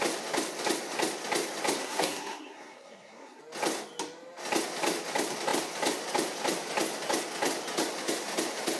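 Nerf Mastodon motorized blaster firing Mega darts in full-auto bursts, a rapid mechanical clatter of about four shots a second. It fires for about two and a half seconds, pauses briefly with a single burst near four seconds in, then fires steadily again until shortly before the end.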